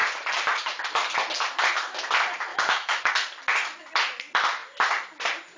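A small audience applauding by hand, dense clapping that thins out to a few separate claps in the last couple of seconds.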